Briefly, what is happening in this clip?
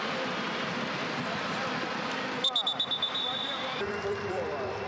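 Stadium crowd noise, a steady din of many voices. Whistle blasts cut through it.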